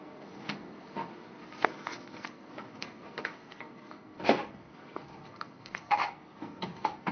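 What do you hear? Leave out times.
Plasterer's steel trowel scraping gypsum plaster on the wall and in the mixing bowl.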